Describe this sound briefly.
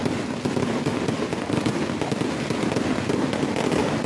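Aerial firework shells bursting in rapid succession.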